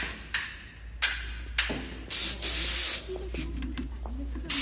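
Compressed-air spray gun hissing: a few short puffs, then two bursts of about a second each.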